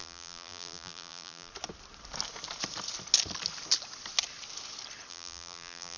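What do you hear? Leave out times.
Irregular tapping, scrabbling and a few sharp clicks from a blue animal carrier box as its lid flaps are handled to let a duck out.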